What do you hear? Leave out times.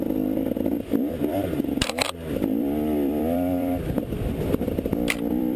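Enduro dirt bike engine being ridden, revving up and down over and over as the throttle opens and closes. A few sharp knocks and clatter cut through it.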